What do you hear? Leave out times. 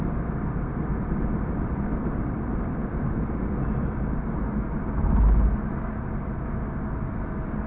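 Steady road and engine noise inside a moving car's cabin.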